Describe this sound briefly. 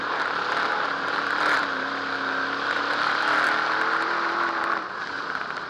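Dirt modified race car's V8 engine heard from inside the cockpit at race speed.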